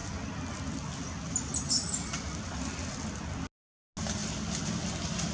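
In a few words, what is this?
outdoor ambience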